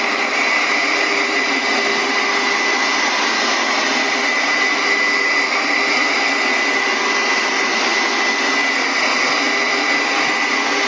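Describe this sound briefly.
Upright carpet steam cleaner running steadily: a loud, even rush of suction with a constant high whine.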